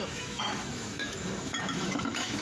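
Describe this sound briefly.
Chopsticks clicking and clinking against ceramic bowls and plates while food is picked up and stirred, a string of short sharp clicks.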